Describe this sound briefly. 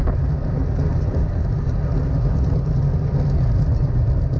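Wind rushing over the microphone of a bike-mounted GoPro on a road bike moving at race speed: a steady, loud low rumble, with tyre and road noise underneath.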